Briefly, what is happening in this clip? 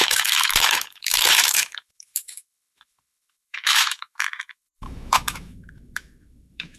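Candy wrappers being crinkled and torn open in several bursts, with sharp clicks of small candies dropping in between.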